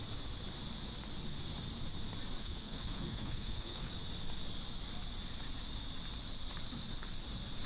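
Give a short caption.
Insects buzzing in a steady, dense, high-pitched chorus, over a low, uneven rumble.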